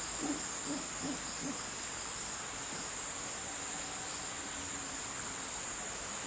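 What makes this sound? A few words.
howler monkey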